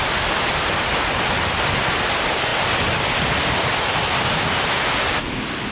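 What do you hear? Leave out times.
Surf washing and breaking on a sandy shore, a steady hiss that swells as the waves come in, with wind rumbling on the microphone.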